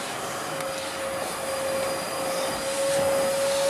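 Vacuum cleaner running while cleaning out a car: a steady high motor whine over a rush of air, getting a little louder near the end.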